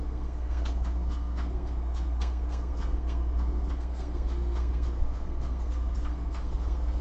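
Small irregular clicks and ticks, several a second, from a matte lip gloss being handled and applied, over a steady low hum. One click about five seconds in is a little louder than the rest.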